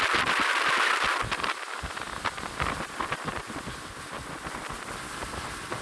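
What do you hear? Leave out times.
Wind buffeting the microphone on a boat under way, with the rush of water. The noise is irregular.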